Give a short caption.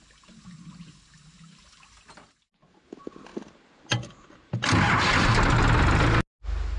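Massey Ferguson tractor's engine running loudly with smoke from its exhaust stack.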